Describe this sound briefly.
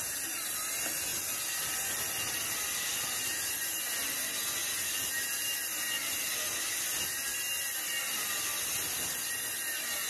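Handheld electric circular saw running continuously while cutting through the oak staves of a whiskey barrel, a steady high whine whose pitch wavers as the blade loads in the wood.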